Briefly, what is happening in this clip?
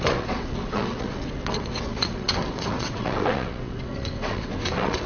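Long sashimi knife cutting along the backbone of a largescale blackfish.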